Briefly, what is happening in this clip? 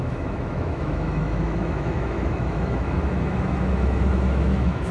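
City transit bus heard from inside the passenger cabin: a steady low engine drone and road rumble that swells and eases as the bus moves slowly along, with a few faint clicks and rattles.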